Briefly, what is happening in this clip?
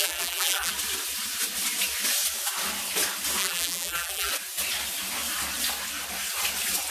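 Water spraying from a handheld shower-brush head that is being worked through a cat's wet fur in a bathtub. It is a steady hiss of running water with uneven splashing as the brush moves.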